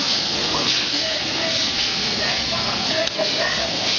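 Steady loud hiss of machinery running in a factory hall, with people's voices in the background.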